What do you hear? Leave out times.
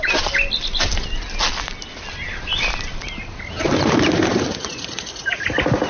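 Birds chirping with flapping wings and scattered sharp clicks and rustles.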